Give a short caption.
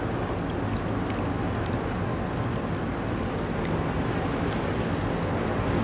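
Steady low rumble of distant rail and river traffic.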